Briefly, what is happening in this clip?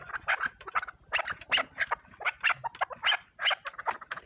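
Chukar partridge calling.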